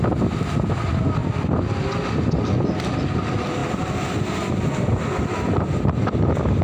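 Heavy diesel machinery running steadily, with strong wind buffeting the microphone.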